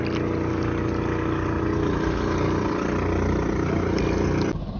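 Small boat engine running steadily at an even pitch. Near the end the sound drops abruptly to a quieter, duller hum.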